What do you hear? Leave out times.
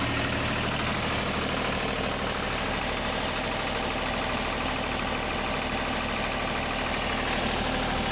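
Deutz F3L1011F three-cylinder diesel of a Ditch Witch 3500 trencher running steadily at idle.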